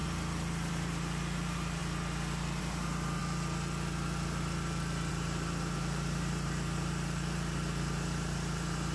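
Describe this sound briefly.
Lawn mower engine running steadily at a constant speed, with no change in pitch or level throughout.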